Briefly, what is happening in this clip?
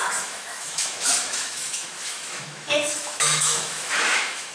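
Sharp metallic clinks and knocks, several of them, as a dog moves along a row of scent tins on concrete stairs during a nosework search, with a few low murmurs of a person's voice between them.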